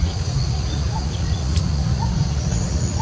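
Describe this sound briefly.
Outdoor ambience of insects droning steadily at a high pitch over a low rumble.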